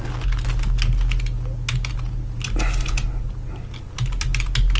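Typing on a computer keyboard: irregular key clicks over a low steady hum.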